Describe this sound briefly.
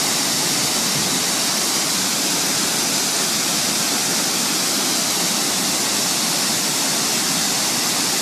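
Waterfall over a low concrete dam spillway and rock ledges, a steady, even rush of falling and tumbling water with no change throughout.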